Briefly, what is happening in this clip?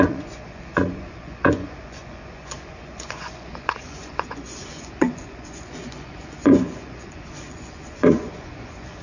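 Scattered sharp knocks and clanks of hand tools and parts being handled during mechanical repair work.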